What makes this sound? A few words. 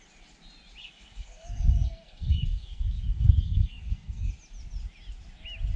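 animal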